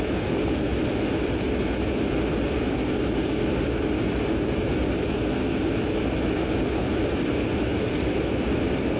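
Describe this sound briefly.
Steady hum of a jet airliner's engines at taxi power, heard inside the passenger cabin; it holds an even pitch and loudness throughout.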